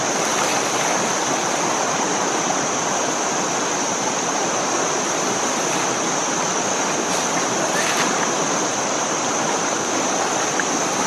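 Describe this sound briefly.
River water rushing and splashing as an Asian elephant bathes, spraying water over itself, with a few brief sharper splashes. A steady high-pitched hum runs underneath.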